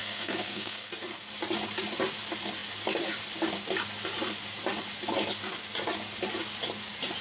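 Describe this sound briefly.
Ginger, garlic and onions sizzling in hot oil in a metal pot, with a metal spoon stirring them and clinking and scraping against the pot many times.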